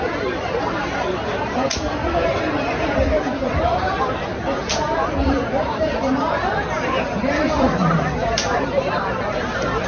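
Several people talking at once around a food stall, a steady chatter of overlapping voices. Three sharp clicks cut through it, a few seconds apart.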